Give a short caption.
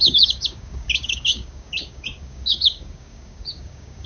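Baby chicks peeping continuously, many short high chirps overlapping.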